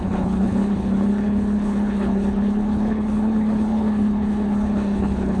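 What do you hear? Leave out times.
CF Moto CForce 1000 ATV's V-twin engine running at a steady throttle.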